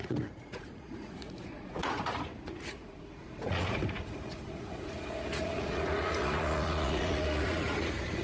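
Mini pressure washer set down on a concrete floor with a couple of knocks. About three and a half seconds in it is switched on for a test run of its freshly rewound motor, which hums and runs steadily, growing louder over the next two seconds.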